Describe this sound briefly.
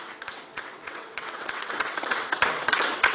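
Small audience applauding.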